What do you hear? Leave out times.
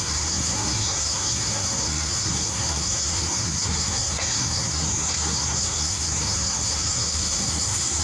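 Steady, high-pitched pulsing trill of insects such as crickets, over a low hum.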